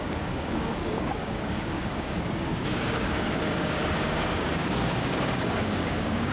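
Steady outdoor street noise of traffic and wind, a continuous rushing hiss that becomes louder and hissier about two and a half seconds in.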